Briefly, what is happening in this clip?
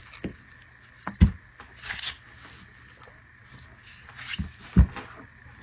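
Small metal parts of a Springfield Armory 1911 DS Prodigy pistol clicking and clinking as they are handled and set down, in scattered knocks with a few louder clanks.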